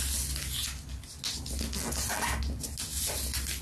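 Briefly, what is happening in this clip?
A square of origami paper being folded by hand: irregular rustling and crinkling as the corners are folded in to the centre and the creases pressed flat, over a low steady hum.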